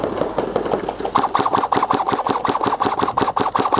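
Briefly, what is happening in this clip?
Airsoft rifle firing: a few single shots.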